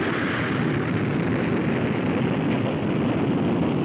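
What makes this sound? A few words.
jet aircraft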